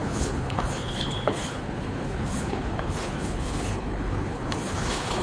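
Chalk scratching on a small handheld writing slate as figures are written, in short faint strokes with pauses between them and a couple of light taps.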